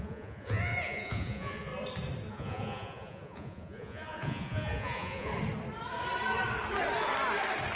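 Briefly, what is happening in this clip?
A basketball dribbled and bounced on a hardwood gym floor, with many voices calling out from the bleachers and court, all echoing in a large gymnasium.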